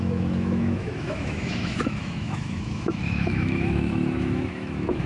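Motorcycle engines running steadily at low revs as the bikes ride through a shallow, rocky stream, with a few sharp knocks in between.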